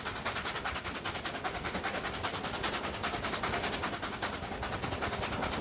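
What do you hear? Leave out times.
Steam locomotive 3801 under way, heard from a carriage window: a steady stream of rapid exhaust beats and the clatter of carriage wheels on the rails, with rushing wind, keeping an even pace.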